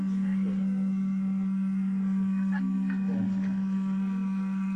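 Electric cream separator running with a steady hum while it separates milk into cream and skim milk.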